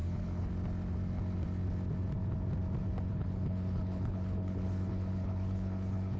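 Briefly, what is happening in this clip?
Yamaha XSR155's single-cylinder engine running at cruising speed through a DIY full-system aftermarket exhaust, heard from the rider's helmet.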